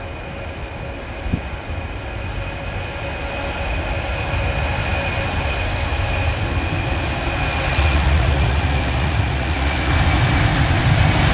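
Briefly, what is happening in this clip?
Boeing C-17 Globemaster III's four Pratt & Whitney F117 turbofans at take-off power. The noise grows louder as the jet rolls down the runway, lifts off and climbs out, with a high whine that slowly falls in pitch over a deep rumble.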